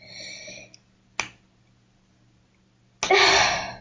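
A faint breath, then a single sharp click from the small plastic kit parts being handled about a second in. Near the end comes a loud, sudden sigh that fades out over under a second.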